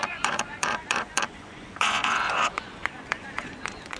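Cricket players and onlookers shouting and clapping after a shot. There are scattered claps and calls in the first second and a half, and one loud shout about two seconds in.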